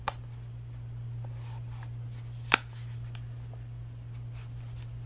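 Small hard clicks from a Sony ZV-1 compact camera being handled, its flip-out screen swung shut on its hinge against the body. One sharp click comes early and a louder one about two and a half seconds in, with a few faint ticks, over a steady low hum.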